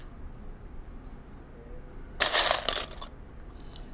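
Loose Mould King plastic bricks rattling and clicking as a hand rakes through a pile of parts, with a short burst of clatter about two and a half seconds in.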